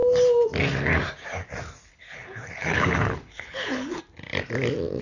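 French bulldog grumbling and growling in short rough bursts, after a long drawn-out howling call that ends about half a second in.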